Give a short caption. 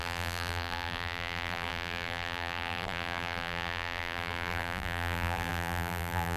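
Steady wind of a snowstorm blowing, a continuous rushing rumble with no break.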